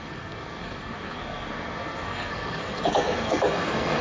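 Electric multiple-unit passenger train approaching, its running noise growing steadily louder, with a few sharp clacks and brief squeals from the wheels about three seconds in.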